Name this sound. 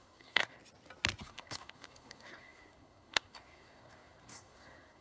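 clicks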